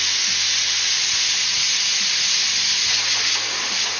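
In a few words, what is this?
pressure cooker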